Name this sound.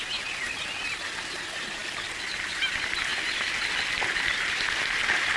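animal chorus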